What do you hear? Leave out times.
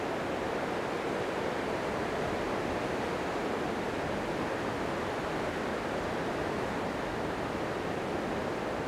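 Small wind-driven waves washing in at the edge of a sandy beach: a steady, even rush of surf with no single loud crash standing out.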